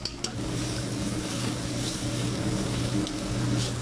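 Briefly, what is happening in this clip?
Mutton karahi sizzling in hot desi ghee in an iron karahi wok as it is finished, stirred with a metal spatula.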